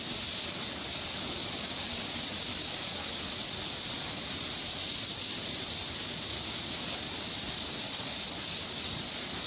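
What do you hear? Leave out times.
Pressure-washer wand spraying water: a steady, even hiss that runs without a break.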